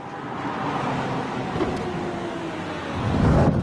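Cars driving: a steady rushing noise with a deeper rumble swelling near the end.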